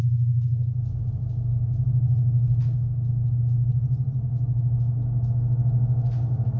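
Loud low drone that throbs steadily. About half a second in, a layer of higher sustained tones swells in over it, and a few faint ticks come and go.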